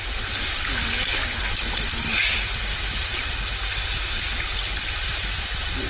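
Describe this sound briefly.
Steady rush of canyon river water, with sloshing and splashing as people wade through it. Faint voices now and then.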